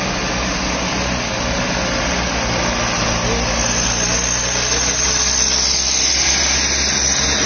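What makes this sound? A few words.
truck engine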